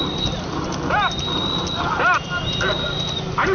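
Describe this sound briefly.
A man's voice calling out in quick shouts that swing sharply up and down in pitch, typical of live race commentary, over a steady low drone of motorcycle engines.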